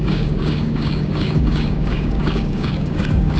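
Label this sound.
fishing reel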